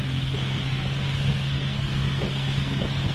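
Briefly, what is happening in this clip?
Motorboat engine running at a steady towing speed, a constant drone, with water rushing in the wake and wind on the microphone.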